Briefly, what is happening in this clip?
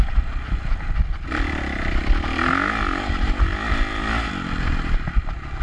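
Off-road dirt bike engine ridden hard on a rough dirt trail, revving up and down as the throttle opens and closes, with the bike's chassis clattering over the bumps, heard from on board the bike.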